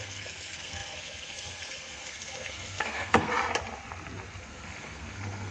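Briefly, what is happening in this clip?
Silkworm larvae cooking in bubbling liquid in an aluminium pot.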